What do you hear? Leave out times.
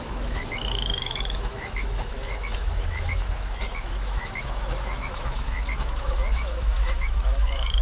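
Soundtrack of repeating animal calls, like a night-time frog chorus.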